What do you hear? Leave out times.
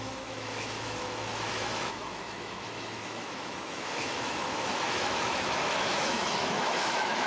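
Electric ÖBB train passing close at speed.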